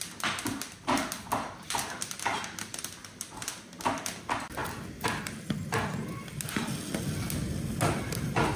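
Irregular light taps and clicks of tomatoes and chili peppers being set and turned on the metal grates of a gas hob, some with a short ring. A low steady hum comes in about halfway through.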